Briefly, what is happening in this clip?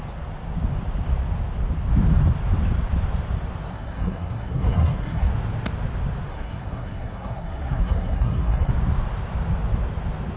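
Wind buffeting the microphone in an uneven low rumble that rises and falls.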